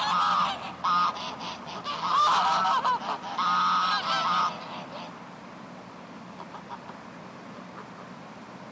Ardfinnan, Co. Tipperary, Ireland - Swans at Ardfinnan
Swans at Ardfinnan, Tipperary